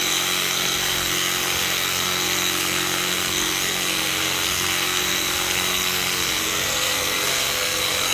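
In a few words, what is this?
jigsaw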